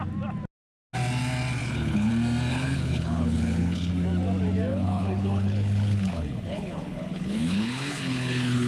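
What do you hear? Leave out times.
Demolition-derby car and pickup engines revving hard again and again, the pitch climbing and falling with each run.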